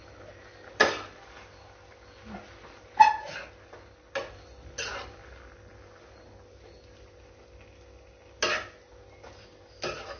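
Steel spoon scraping and clinking against a kadai while stirring a thick mix of cooked vegetables and ground coconut. About half a dozen sharp clinks come at irregular intervals.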